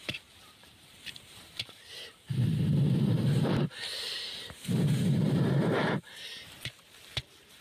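A man blowing hard twice into a clay smoke pot packed with smouldering cow dung and straw, each blow a loud rush of breath lasting a little over a second, forcing smoke down a rat burrow. A softer hiss falls between the two blows, and a few sharp clicks sound before and after them.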